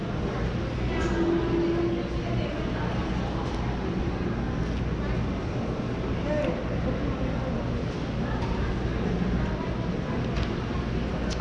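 Steady din of a busy mall food court: a constant low rumble under indistinct background voices.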